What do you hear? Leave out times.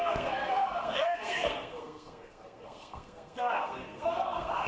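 Boxing gloves thudding as punches land in a sparring bout.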